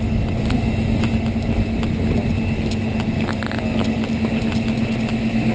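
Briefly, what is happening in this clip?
A steady mechanical hum on one low tone, growing somewhat louder later on.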